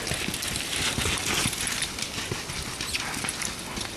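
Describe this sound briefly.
Horse's hooves thudding on soft arena dirt at a lope, in an uneven run of dull beats.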